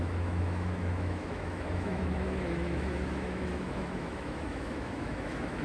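Steady mechanical din of car-wash machinery, with a loud low hum that shifts slightly in pitch and stops about four seconds in, leaving the steady noise.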